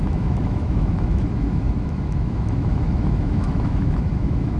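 Boeing 737-800 cabin noise on approach: a steady low roar of engines and airflow, heard inside the cabin.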